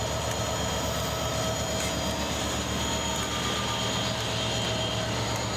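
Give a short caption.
Diesel-electric locomotives of a KiwiRail freight, led by a DFT-class unit, approaching and passing slowly with a steady low engine rumble.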